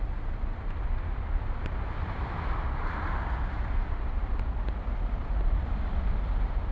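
Steady rushing noise with a low rumble underneath, swelling briefly about three seconds in.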